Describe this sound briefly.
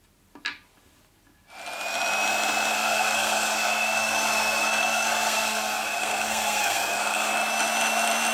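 A single click.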